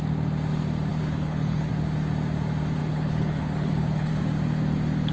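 Steady drone of marine diesel engines: a constant low hum that holds an even level, over a wash of broad noise.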